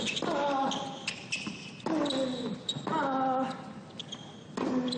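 Tennis rally on a hard court: four racket strikes on the ball, about one to one and a half seconds apart, each followed by a player's grunt that falls in pitch.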